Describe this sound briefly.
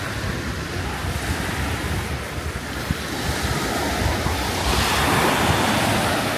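Sea waves breaking and washing onto the shore.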